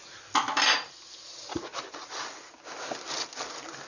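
Unpacking noise as 3D printer parts are handled in foam packing: a loud clatter and rustle about a second in, a sharp click, then softer scraping and rustling as the printer base is lifted out of the foam.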